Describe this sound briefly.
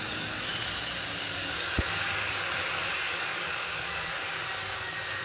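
Corded electric hand drill boring holes in PVC pipe.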